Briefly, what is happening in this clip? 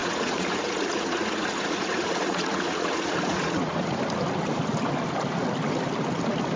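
Small spring-fed creek flowing over rocks and around ice, a steady watery trickle and rush.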